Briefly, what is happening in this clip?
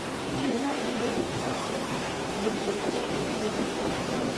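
Steady rush of water running without a break, with voices murmuring faintly underneath.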